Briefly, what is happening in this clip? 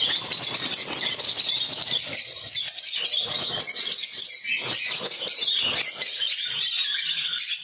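A flock of caged lovebirds screeching and chattering together, loud, continuous and high-pitched.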